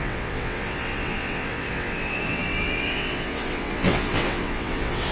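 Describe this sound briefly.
Inside an 81-765 Moscow Metro car standing at a platform.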